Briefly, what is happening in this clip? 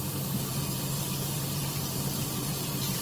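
Kitchen tap running into a stainless steel sink while fish is rinsed by hand in a plastic bowl, with occasional light knocks.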